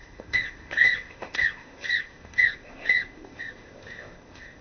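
An animal's short, high, chirping cries that rise and fall in pitch, repeated about twice a second; they are loudest for the first three seconds, then grow fainter.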